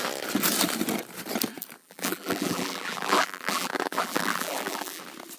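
Boots crunching and scraping on hard frozen snow, with stiff winter clothing rustling, as a person gets up and steps about. The crunches come in an uneven run of short crackles.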